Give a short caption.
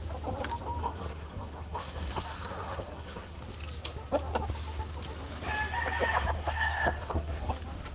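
A flock of hens clucking at feeding time.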